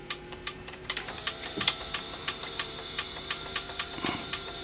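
Panasonic NV-HS1000 S-VHS video recorder's tape deck trying to eject: a faint motor whine with a regular ticking about three times a second and a couple of dull knocks. This is the noise of the loading motor spinning while its split coupling fails to drive the mechanism, so the tape will not unload.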